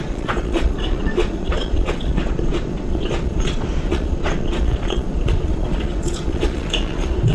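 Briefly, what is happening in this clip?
Close-up chewing of a mouthful of rice and side dishes, with many small, irregular crisp crunches throughout.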